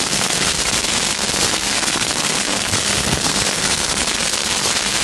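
Dense steady crackle and hiss with a faint low hum. It starts suddenly and cuts off just before the end: surface noise of old, worn film.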